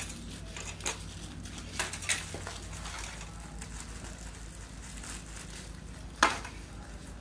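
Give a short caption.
A steel knife blade being ground on a bench grinding wheel.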